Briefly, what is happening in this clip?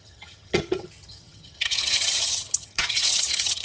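KitchenAid stand mixer running steadily.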